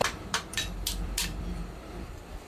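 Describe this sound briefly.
A mechanical power hammer pounding hot steel in a fast, steady run of blows.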